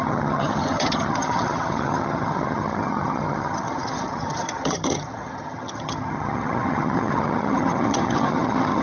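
Steel bars and bolts of a homemade chainsaw milling attachment clinking as it is handled and fitted onto the chainsaw bar, with three sharp metallic knocks about a second, five seconds and eight seconds in, over a steady background hum.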